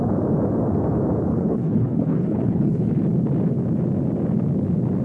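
Steady low rumbling roar of an erupting lava flow, with a few faint crackles in the middle.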